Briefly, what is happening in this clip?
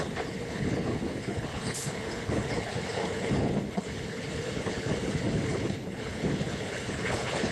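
Indian Railways express passenger train running on the track, heard from on board: a steady, loud clatter and rattle of the coach wheels over the rails.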